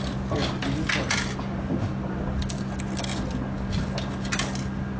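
Coins pushed one after another into a vending machine's coin slot, clinking and rattling through the coin mechanism in a string of sharp clicks, over a steady low hum. The credit stays at 20 yen: the coins are 1-yen coins, which the machine rejects, dropping them through to the return cup.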